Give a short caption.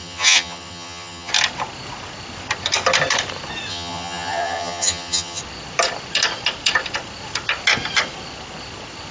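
Ratchet wrench clicking as the engine's mounting bolts are tightened down: sharp single clicks, with a few short runs of quick clicks.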